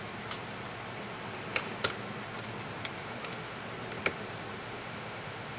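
Light, irregular clicks of a metal latch tool and machine-knitting needles against a plastic needle bed as stitches are moved by hand, with the sharpest pair of clicks about one and a half seconds in.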